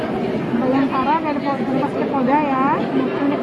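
People talking: indistinct speech throughout, with nothing else standing out.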